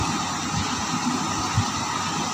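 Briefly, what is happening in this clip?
Steady background hiss of room noise, with a few faint ticks.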